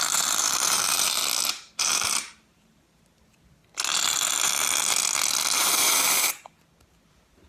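Aerosol can of shaving foam spraying in three hissing bursts: a long one, a short one, then after a pause of about a second and a half another long one. The can is nearly empty.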